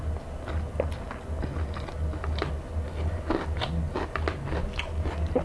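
A person eating rice and chicken curry by hand: close, wet chewing and mouth smacks in short irregular clicks, with the squish of rice being mixed on the plate, over a steady low hum.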